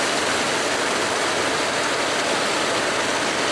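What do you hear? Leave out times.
Rough surf breaking and washing in rough, choppy water.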